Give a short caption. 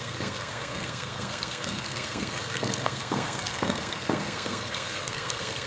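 Diced potato, tomato and onion frying in a nonstick pan: a steady sizzle, with scattered sharp clicks and scrapes of utensils against the pan as the mixture is stirred and eggs are added.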